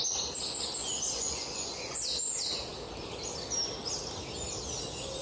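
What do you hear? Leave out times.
Bird chirps, short high-pitched calls in several bouts, over a steady faint background noise.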